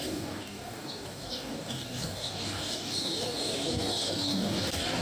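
Small birds chirping, many quick high chirps that grow busier toward the end, over a faint murmur of voices.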